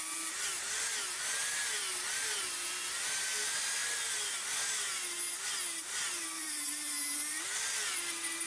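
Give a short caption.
Angle grinder with a sanding disc working the face of a steel hammer head.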